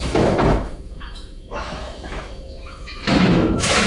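Two clunks as a stainless stockpot is handled, then, a little over three seconds in, near-boiling water starts pouring from the pot into a cooler mash tun with a steady splashing sound.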